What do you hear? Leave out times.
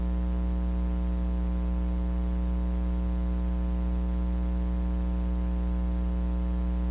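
Steady electrical mains hum with a buzzing row of overtones over a constant hiss, unchanging throughout.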